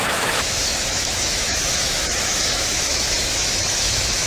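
Steady rush of a shallow creek running over rocks. It drops off abruptly under half a second in, leaving a lower, steady rumble.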